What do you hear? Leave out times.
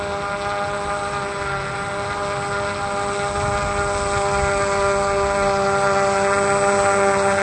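Hand-made RC fan boat's motor and air propeller running at a steady speed, a steady hum with a fixed pitch.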